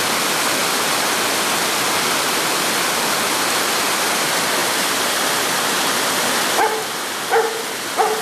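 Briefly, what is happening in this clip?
Water rushing over rocks in a mountain stream, a steady rush.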